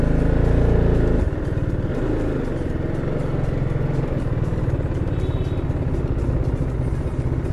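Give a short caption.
Motorcycle engine running at low speed as the bike rolls slowly into a parking spot.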